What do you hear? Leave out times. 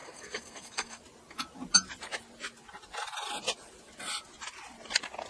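Small steel parts clicking and clinking in quick runs of taps as chain sprockets, bolts and a shaft are handled and fitted on a sawmill frame.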